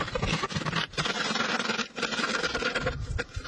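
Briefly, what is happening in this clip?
Crunching snow and pine branches, with a rusty steel pipe scraping as it is pushed into the snowy ground.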